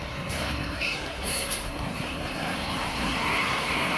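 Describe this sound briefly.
Mack MRU front loader garbage truck's diesel engine running.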